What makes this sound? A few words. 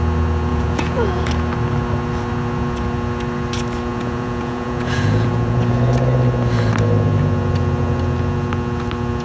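electrical hum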